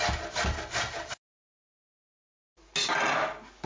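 Zucchini being grated on a metal box grater over a wooden board: several quick rasping strokes, which cut off abruptly into a second and a half of dead silence, then one louder scraping burst near the end.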